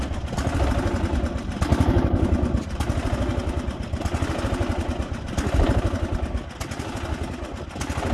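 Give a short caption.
Craftsman riding lawn mower's engine running at low speed.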